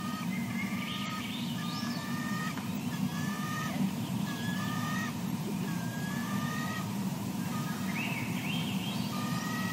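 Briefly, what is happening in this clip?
Birds calling outdoors.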